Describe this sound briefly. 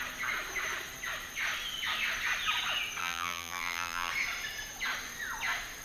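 Birds calling outdoors: a high chatter.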